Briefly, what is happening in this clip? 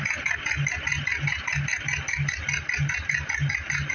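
Large old flywheel stationary engine being spun over by a tractor through a flat belt to start it, with the tractor engine running.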